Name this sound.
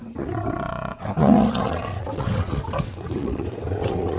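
lion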